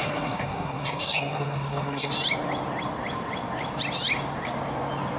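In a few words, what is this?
bird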